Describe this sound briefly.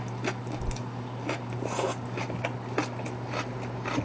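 A person chewing crisp vegetables close to the microphone: a string of irregular crunching clicks, over a steady low hum.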